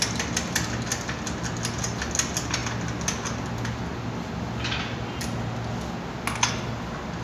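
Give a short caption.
Lug nuts turned by hand on a car wheel's studs, giving many small irregular metallic clicks and ticks, over a steady low hum.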